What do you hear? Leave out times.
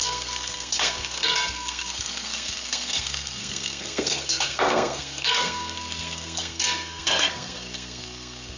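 Onion rings and red bell pepper strips sizzling as they sauté in hot oil in a stainless steel pan, with a metal spatula scraping and clinking against the pan as they are stirred.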